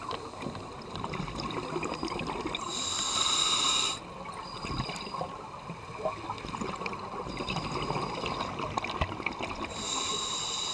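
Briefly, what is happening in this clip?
Scuba regulator breathing heard underwater.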